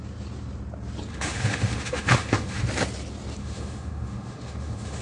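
Paper tissue rustling and crinkling for about two seconds near the middle, with a few sharp crackles, over a low steady hum.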